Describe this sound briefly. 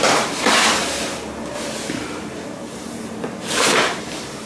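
Cat thrashing and batting inside a collapsible fabric play tunnel: repeated bursts of rustling and scraping from the tunnel's fabric.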